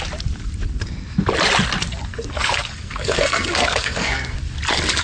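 Hooked smallmouth bass splashing at the water's surface beside the boat as it is reeled up to the side, in several irregular bursts.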